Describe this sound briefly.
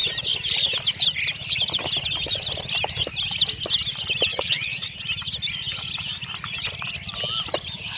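A flock of baby chicks peeping nonstop, many high chirps overlapping each other throughout.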